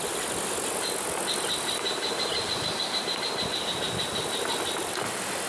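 An insect stridulating in the field: a faint, high, rapidly pulsed buzz that starts about half a second in and runs for about four seconds over a steady outdoor hiss. A single sharp click follows as it stops.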